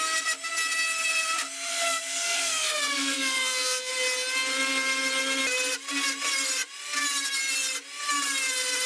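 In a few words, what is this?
power sander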